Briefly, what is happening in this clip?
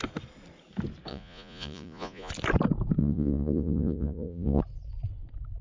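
Water splashing as a smallmouth bass is lowered over the side of a boat and released.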